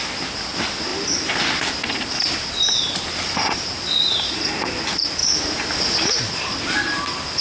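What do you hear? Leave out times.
Forest ambience: a steady high insect drone with short bird chirps over it, and scattered clicks of stones and small knocks near at hand.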